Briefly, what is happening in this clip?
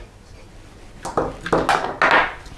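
Kitchen handling noises: a small dough roller and utensils handled on the counter.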